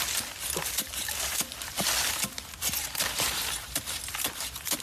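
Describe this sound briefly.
A long metal blade being driven into soil and roots at the base of a plant.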